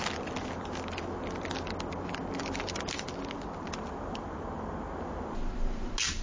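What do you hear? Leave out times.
Plastic food packaging crinkling and rustling as a bag of frozen shrimp tempura is opened and its plastic tray pulled out, with small clicks.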